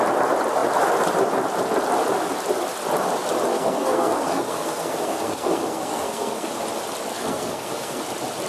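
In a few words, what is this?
thunderstorm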